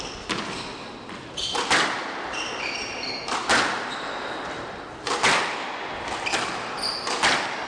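A squash rally: the ball is struck hard by rackets and smacks off the court walls, sharp impacts about once a second, with brief high squeaks of court shoes on the wooden floor between shots.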